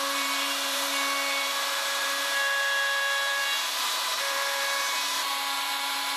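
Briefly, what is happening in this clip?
Table-mounted router with a chamfer bit running at a steady whine while it cuts a chamfer along the edge of a walnut and hard maple cutting board.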